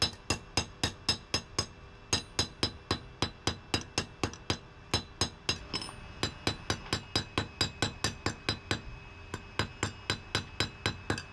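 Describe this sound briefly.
Hand forging.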